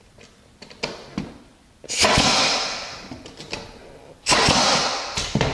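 Pneumatic nail gun firing twice, about two and a half seconds apart, driving nails into baseboard trim; each shot is a sharp bang followed by a trailing hiss. A few light taps come about a second in, before the first shot.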